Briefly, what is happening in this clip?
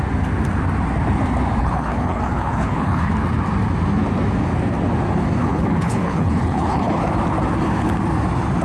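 Mercedes 380SL's 5.0-litre V8 idling steadily.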